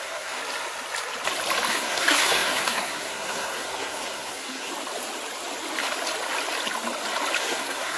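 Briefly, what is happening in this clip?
Shallow stream flowing steadily over stones, with irregular splashing and sloshing as a person wades through the water and reaches into it with their hands.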